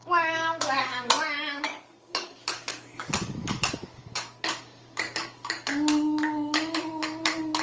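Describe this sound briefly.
A young child's voice singing and chanting in bursts without clear words, over quick, even hand claps.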